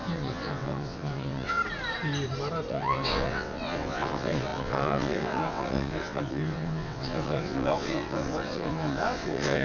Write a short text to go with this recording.
vernissagepublikum auf der altitude 08 der Kunsthochschule für Medien (KHM), soundmap nrw: social ambiences/ listen to the people - in & outdoor nearfield recordings